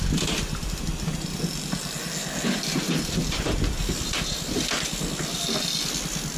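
Spinning reel and rod being handled: a few light clicks and taps at uneven spacing, with a faint hiss about five and a half seconds in.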